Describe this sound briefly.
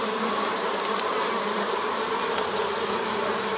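Steady hum of a honeybee colony, many bees buzzing together on the comb.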